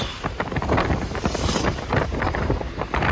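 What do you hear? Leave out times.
Wind buffeting the microphone over the road noise of a moving vehicle.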